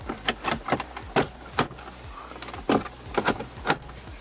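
Mercedes A-Class dashboard air vents being pushed back into their openings: about ten irregular sharp clicks and knocks of plastic trim snapping and seating.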